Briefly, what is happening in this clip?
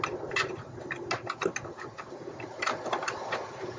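Small scattered metallic clicks and taps of a nut and washer being handled and started by hand onto a clutch master cylinder mounting stud, with soft handling noise between them.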